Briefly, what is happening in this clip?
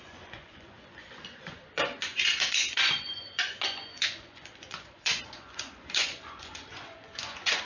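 Plastic epoxy resin and hardener containers being opened by hand: irregular clusters of clicks, crackles and scrapes as the tear-off seal bands are pulled away and the lids are twisted and prised off, with quieter pauses between.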